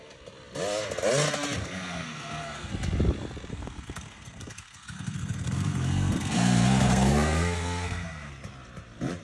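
Dirt bike engines revving and riding past, the pitch rising and falling with the throttle, loudest about five and a half to seven and a half seconds in. A few short, sharp knocks and clatters come in between.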